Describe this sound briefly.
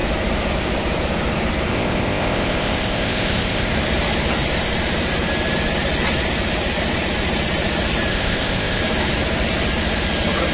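A steady machine noise: a constant low hum with a hiss over it.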